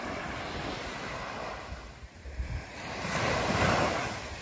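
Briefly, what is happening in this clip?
Small waves breaking and washing up a sandy beach, with wind buffeting the microphone.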